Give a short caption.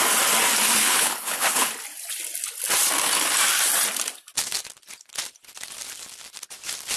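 Shallow creek water splashing and sloshing in several bouts as creek-bed gravel is dug with a shovel and handled in plastic buckets.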